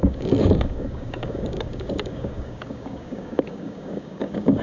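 Handling noise in a kayak: a heavy low thud and rumble in the first second, then scattered light clicks and knocks against the hull and gear.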